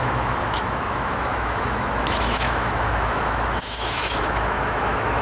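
Hands handling a plastic connector and wires: a few light clicks, then two brief scraping rustles, the louder one about three and a half seconds in, over a steady low hum.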